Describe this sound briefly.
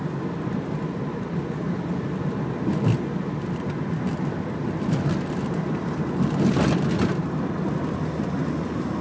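Dacia car heard from inside the cabin while driving: a steady drone of engine and road noise.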